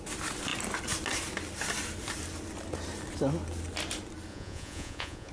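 Ape Case ACPRO1700 sling camera backpack being handled: its plastic buckles and nylon straps give a few scattered sharp clicks and knocks.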